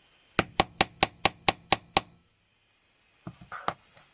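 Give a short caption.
A small craft hammer tapping a rivet-setting rod to set a metal rivet through a leather strap on a metal block. Two runs of sharp, even taps.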